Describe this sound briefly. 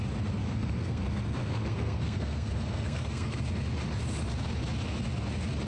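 Freight train boxcars rolling past close by: a loud, steady rumble of steel wheels on the rails.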